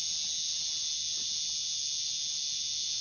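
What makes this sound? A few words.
insects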